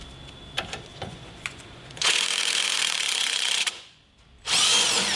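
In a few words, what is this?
impact wrench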